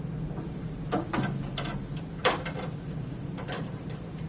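About half a dozen sharp metallic clicks and taps from a screwdriver and screws against the sheet-metal frame and cable guard of a tape library's front panel as its mounting screws are taken out. The loudest is about two and a half seconds in, over a low steady hum.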